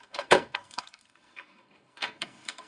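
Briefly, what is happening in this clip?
Hand socket ratchet clicking in quick runs as the anti-roll bar's mounting nuts are tightened down, mixed with metal knocks of tool on fittings.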